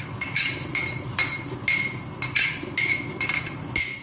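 A metal spoon tapping against a bowl about ten times, roughly twice a second. Each tap is a sharp clink that rings on briefly at the same pitch.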